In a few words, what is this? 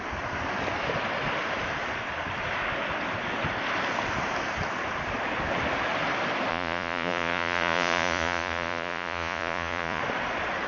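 sea waves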